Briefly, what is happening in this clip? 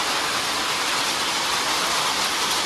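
Steady rain falling on a pond's surface, an even hiss of drops with no breaks.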